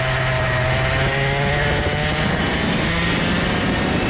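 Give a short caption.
Old IAME two-stroke kart engine at racing speed, heard from the kart.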